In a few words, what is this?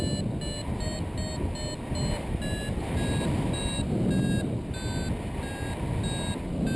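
variometer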